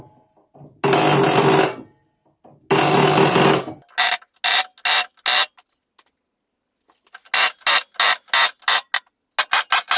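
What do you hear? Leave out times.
Hydraulic press pumping as its ram bends an aluminium sheet over a wooden former.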